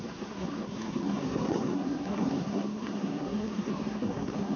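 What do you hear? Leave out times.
Off-road vehicle's engine running at a steady, unchanging pitch on a trail, with rattles and scattered knocks over it.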